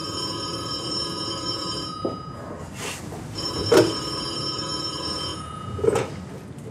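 Desk telephone ringing twice, each ring about two seconds long with a short pause between. A couple of soft knocks come after the rings.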